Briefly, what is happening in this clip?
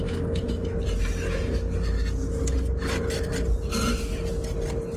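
Metal parts rubbing, scraping and clinking irregularly as a new engine mount and its metal heat shield are worked into position by gloved hands.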